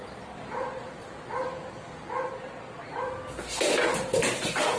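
A dog barks repeatedly in the background, a bark a little under once a second. About four seconds in, a katana blade strikes a green coconut with a loud sharp crack, followed by a second sharp knock half a second later.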